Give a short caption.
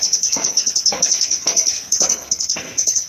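A caged blue nuthatch (rambatan doraemon) singing steadily.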